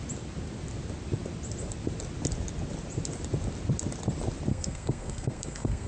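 Footsteps crunching through dry grass, faint at first and growing louder as someone walks closer, at about two to three steps a second.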